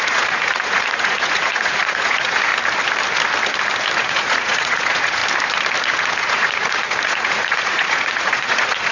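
A large stadium crowd applauding steadily, thousands of hands clapping at once in a dense, unbroken patter: sustained applause given as a tribute.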